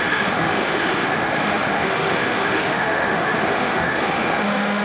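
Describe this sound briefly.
Belt grinder running with a steel knife blank pressed against its abrasive belt, profiling the blade: a steady rushing hiss with faint steady whines.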